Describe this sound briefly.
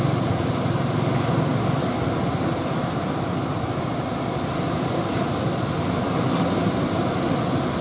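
Steady roar of big surf breaking on the beach.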